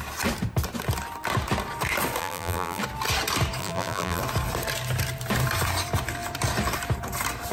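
Small cardboard box being handled and its flap opened: a run of light, irregular clicks and taps of cardboard.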